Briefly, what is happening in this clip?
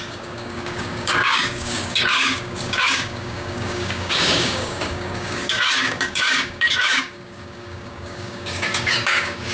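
Clattering of metal kitchenware: a string of irregular short clinks and knocks in clusters.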